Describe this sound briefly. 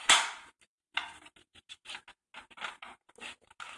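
Greyhound puppy nosing and pawing at a plastic puzzle feeder, its sliding covers clacking and scraping against the base in irregular bursts.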